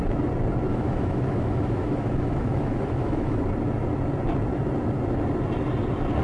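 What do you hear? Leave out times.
A moving car's steady road and engine rumble.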